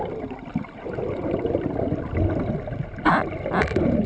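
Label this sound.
underwater water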